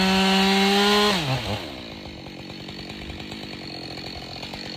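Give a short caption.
Gas chainsaw at full throttle cutting into a big dirt-covered stump low to the ground, its engine note sagging at moments as the chain bogs in the cut.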